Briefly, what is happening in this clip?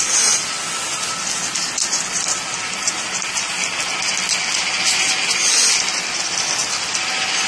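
Cardstock paper being folded and pressed by hand: faint scattered crinkles and small ticks.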